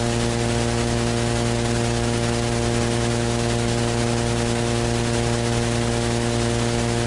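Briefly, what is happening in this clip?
Steady electrical mains hum with a layer of hiss and no other sounds standing out.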